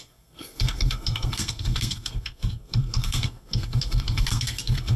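Typing on a computer keyboard: a quick, uneven run of keystrokes that starts about a second in.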